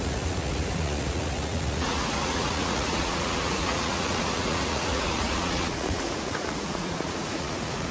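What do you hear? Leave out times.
Steady rushing of a shallow, fast-flowing river.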